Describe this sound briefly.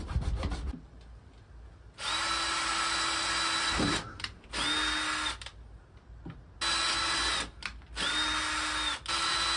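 Ryobi cordless drill boring pilot holes into PVC pipe in about a dozen short trigger pulls, each a steady whine that sags as the trigger is released; the whine is higher-pitched in the later pulls. Rustling handling noise comes before the first pull.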